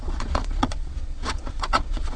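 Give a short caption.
Irregular small plastic clicks and taps of a hand fumbling a charging plug into the USB ports in a cramped recess of a car's centre console, worked in by feel.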